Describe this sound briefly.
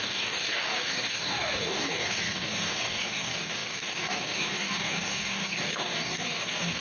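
Flux-cored arc welding: the arc crackles and sizzles steadily as a bead is laid into a gouged-out butt joint to repair a defective weld.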